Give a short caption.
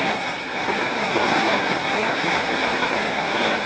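Steady tyre and wind noise from a car cruising along a paved road, heard from inside the car.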